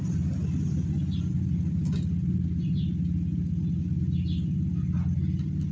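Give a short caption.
A steady low mechanical hum, with a few faint light clicks as multimeter probes are pressed against a fan's wire connector.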